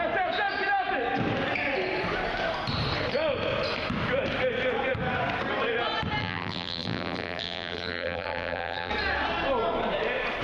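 Basketball bouncing on a hardwood gym floor during play, with players and spectators shouting, echoing in a large gym.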